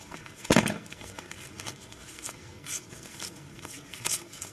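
Glossy football trading cards being slid and flipped through by hand, a few short card-on-card rustles and clicks, with one louder knock a little under a second in.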